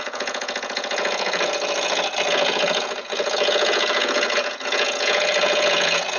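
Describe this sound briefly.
Wood lathe running at about 850 rpm with a steady motor hum.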